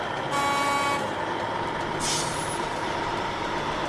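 Large fuel tanker truck driving through a bend, its engine running steadily. A horn toots briefly about half a second in, and there is a short hiss a little after two seconds.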